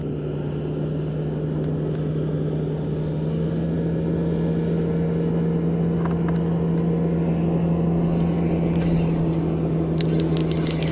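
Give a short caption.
A few knocks and clatters.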